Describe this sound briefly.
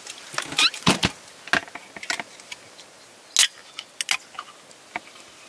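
Several sharp clicks and knocks over a faint background.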